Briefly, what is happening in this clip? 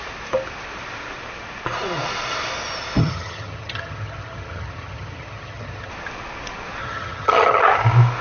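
Fine fly-tying scissors snipping waste material at the head of a fly in the vise.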